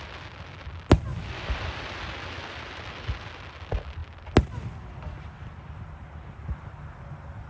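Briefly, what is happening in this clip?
Aerial fireworks bursting one after another.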